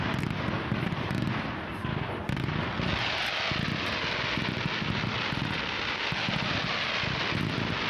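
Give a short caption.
Large fireworks display.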